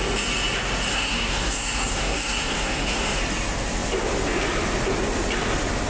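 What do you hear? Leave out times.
Old Scania truck's diesel engine running steadily close by, a dense, even mechanical noise.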